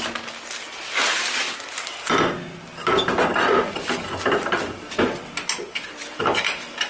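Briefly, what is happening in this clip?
Lug nuts being threaded by hand onto the studs of a steel wheel on a car's rear hub: irregular metallic clinks and rattles.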